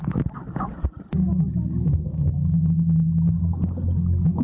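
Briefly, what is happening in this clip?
Muffled underwater sound picked up by a phone in a waterproof pouch while swimming in a pool.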